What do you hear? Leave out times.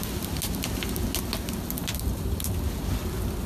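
An axe striking wood in a series of sharp, irregularly spaced knocks, about eight of them.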